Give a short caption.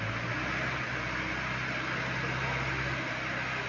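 Steady low mechanical hum, with a constant noisy wash above it.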